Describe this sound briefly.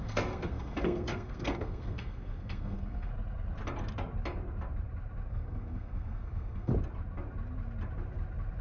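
A heavy vehicle engine running loudly, its pitch shifting now and then.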